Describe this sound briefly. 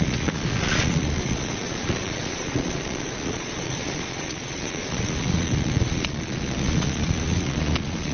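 Wood fire burning: a steady rushing roar of flames with a wavering low rumble and a few faint crackles.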